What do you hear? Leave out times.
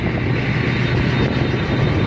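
Motorbike running along the road at speed, its engine a steady low hum under wind rushing over the microphone.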